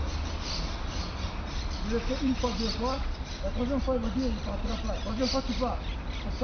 Brussels, Parc Tenbosch, football training.
Ixelles, Parc Tenbosch, entrainement de foot.
Ixelles, Belgium, February 2011